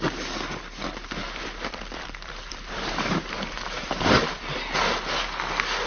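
Rustling and crinkling of nylon tent fabric, foam sleeping mat and gear as a person crawls about inside a small dome tent, with a heavier thump about four seconds in.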